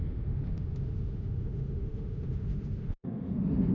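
Airliner cabin noise: a steady low rumble with a faint steady hum, broken by a brief cut about two and a half seconds in, after which the rumble carries on.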